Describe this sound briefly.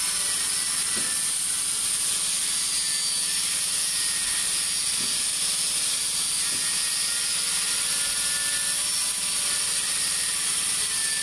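Oxy-fuel cutting torch hissing steadily as it burns through a steel leaf spring pack, with a faint wavering tone under the hiss.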